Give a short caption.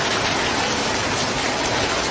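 Torrential downpour: heavy rain falling in a steady, even hiss.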